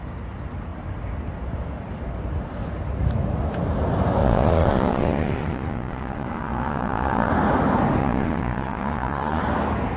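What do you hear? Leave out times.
Road vehicles passing close by in three swells of noise. They give way to the steady rumble of an airliner on final approach, a thin high engine whine sliding slowly down in pitch.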